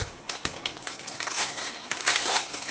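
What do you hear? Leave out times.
A cardboard hockey card box being slit open with a box cutter, its lid opened and the wrapped pack inside handled: scattered clicks and scrapes of cardboard.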